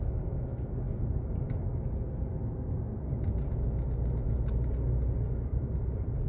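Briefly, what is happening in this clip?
Inside a moving car's cabin: the steady low rumble of tyres and engine while driving along a road through a tunnel.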